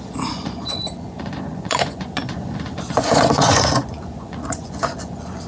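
Light clinks and knocks of small teaware being handled: a sharp knock a little after one and a half seconds in, a longer clatter of about a second around four seconds, and a click near the end.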